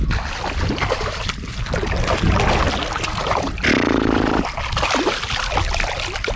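A hooked bass thrashing and jumping at the surface beside a kayak, splashing water in irregular bursts, over a low rumble of wind on the microphone.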